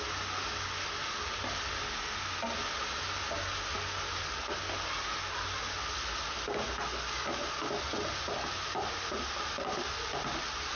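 Minced meat and sliced red onions sizzling in a stainless steel frying pan, stirred with a wooden spoon. Sharp knocks of the spoon and onion dish against the pan come now and then, then in a quick run in the second half as the last onions are pushed out of the dish.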